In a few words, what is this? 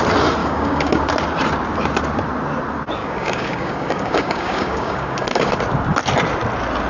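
inline skates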